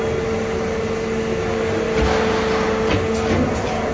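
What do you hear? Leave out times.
Salvagnini P4 CNC panel bender running on test: a steady machine hum with a constant tone, broken by about five sharp clicks and knocks as it works.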